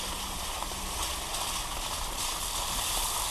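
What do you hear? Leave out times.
Car driving in the rain: a steady hiss of tyres on the wet road and falling rain over a low, constant rumble, with a faint engine note rising and falling now and then.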